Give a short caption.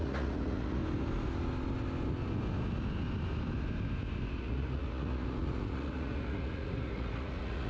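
Yamaha Ténéré 700's parallel-twin engine with an Akrapovič exhaust running as the motorcycle is ridden, its pitch rising and falling again and again as the throttle opens and closes, over a steady low rumble.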